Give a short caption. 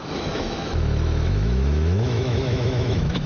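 Suzuki Hayabusa's inline-four engine being revved and launched under launch control.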